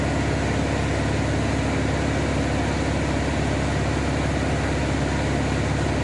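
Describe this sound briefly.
Van's RV-7A light aircraft in flight: the steady drone of its piston engine and propeller, unchanging throughout, over an even hiss of rushing air.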